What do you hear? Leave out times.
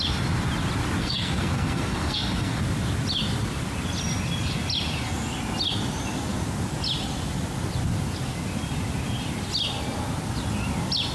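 Distant thunder rumbling low and slowly fading.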